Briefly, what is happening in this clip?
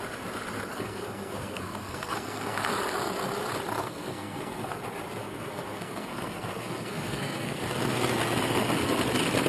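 Hornby OO-gauge model train, a Class 47 diesel hauling tank wagons, running round the track. Its motor hums and its wheels rattle over the rails.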